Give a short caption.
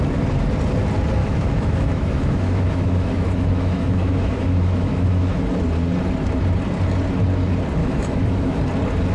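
All-terrain vehicle engine running steadily under load while driving, its note shifting in pitch a few times.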